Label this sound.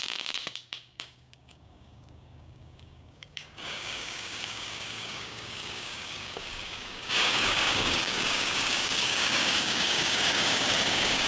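firework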